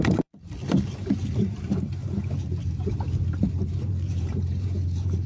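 Small wooden fishing boat at sea: a steady low hum with a few sharp knocks in the first two seconds, then light scattered ticks and patter.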